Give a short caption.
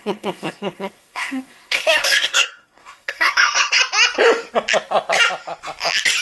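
A toddler laughing hard, in long runs of quick, breathy laugh pulses broken by short pauses and high squeals.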